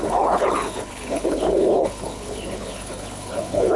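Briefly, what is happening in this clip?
Two dogs fighting, snarling and growling in about seven short, harsh bursts that mostly come in pairs.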